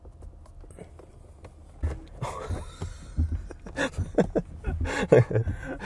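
A plastic clip-on phone mount being pressed and fumbled against a car dashboard, with dull thumps over a faint low cabin hum. A man's laughing sounds come in during the second half, and the windshield wipers, bumped on by accident, start sweeping across the glass near the end.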